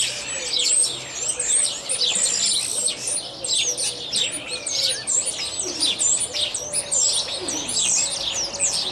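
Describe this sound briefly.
Several common starlings on overhead wires calling together.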